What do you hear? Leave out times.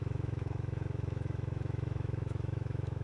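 Motorcycle engine running as the bike is ridden.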